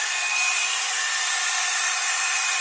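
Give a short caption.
Revlon One-Step Volumizer hot-air brush running on its low setting: a steady rush of air with a thin high whine from the motor, unbroken throughout.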